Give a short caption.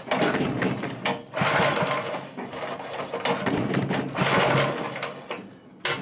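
Montgomery Ward tiller's 5 hp single-cylinder engine being started by hand: a series of uneven bursts as it is cranked over.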